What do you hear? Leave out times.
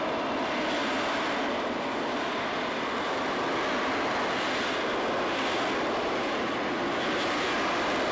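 AV-8B Harrier II jump jet hovering, its Rolls-Royce Pegasus vectored-thrust turbofan giving a loud, steady jet roar.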